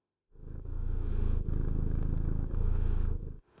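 A 19-year-old domestic cat purring close to a microphone: a steady, low, fine-grained purr that starts about half a second in and stops shortly before the end.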